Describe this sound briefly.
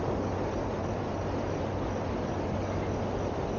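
Steady rushing of sea surf and wind on the open coast, swelling and easing gently a few times.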